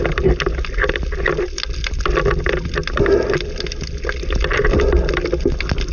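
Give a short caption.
Water splashing and sloshing around a small wooden fishing boat, with scattered knocks over a low rumble.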